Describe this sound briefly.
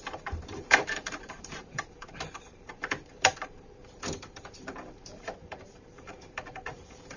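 Irregular small clicks and taps of hands handling plastic cables, clips and parts inside an open desktop computer case.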